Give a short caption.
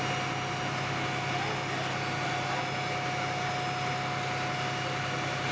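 Parked fire engine's engine running steadily to drive its water pump while hose lines are connected: a constant low hum with a steady whine over it.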